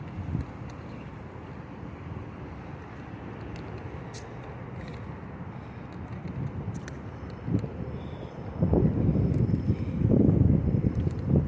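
Low, steady hum of city street traffic. About three-quarters of the way in, gusts of wind begin buffeting the phone's microphone, and this rumble grows louder to the end.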